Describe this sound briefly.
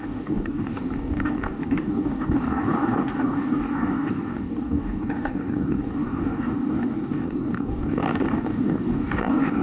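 Mountain bike riding over a leaf-covered forest dirt trail: a steady rumble of tyre and wind noise, with frequent sharp clicks and rattles from the bike jolting over bumps.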